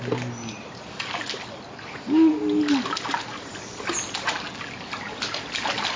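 Pool water splashing and lapping as a baby is held and dipped into it, with scattered small splashes. A short voice call, the loudest sound, comes about two and a half seconds in.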